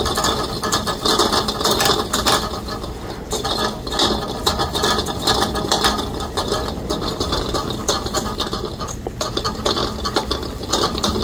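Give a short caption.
Okuma Avenger AV-2500 spinning reel being cranked steadily, its gears and rotor turning with a steady whir full of small ticks as braided line winds onto the spool under finger tension.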